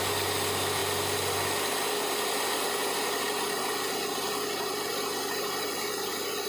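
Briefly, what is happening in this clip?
Borewell drilling rig running steadily, its compressed air blowing rock dust and cuttings out of the bore.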